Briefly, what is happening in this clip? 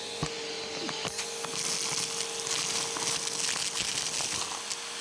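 Helix vacuum running with a steady whine while its hose sucks up a pile of crunchy debris, with sharp clicks and crackles as pieces rattle up the hose.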